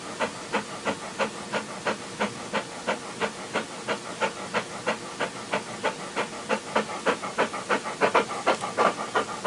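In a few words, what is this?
dog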